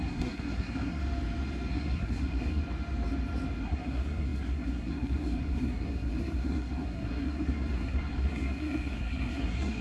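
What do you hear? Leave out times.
Electric passenger train running past on a steel truss railway bridge: a loud, steady rumble with several steady high tones ringing above it.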